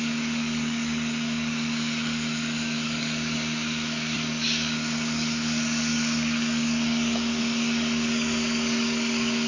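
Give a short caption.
Vibratory bowl feeder of an automatic nylon cable tie machine running.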